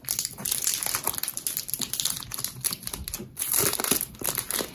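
Clear plastic wrapper crinkling and crackling in the hands as it is pulled open and off a small paper note pad, with a louder burst of crinkling about four seconds in.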